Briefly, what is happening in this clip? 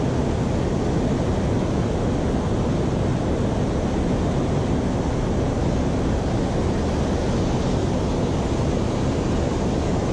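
Steady, unbroken rushing of water pouring through a river dam, an even noise with no distinct events.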